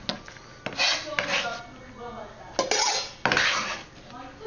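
Chef's knife scraping chopped green onions across a plastic cutting board: about four short, sharp scrapes.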